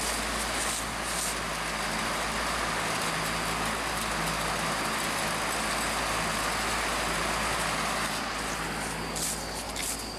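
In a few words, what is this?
footsteps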